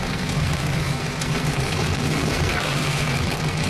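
Car engine running steadily, heard from inside the cabin as a low, even hum.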